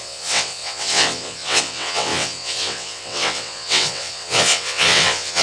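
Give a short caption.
Footsteps of a person in sandals walking toward the microphone along a path and onto a split-bamboo footbridge.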